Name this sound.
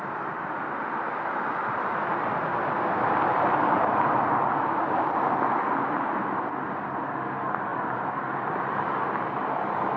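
traffic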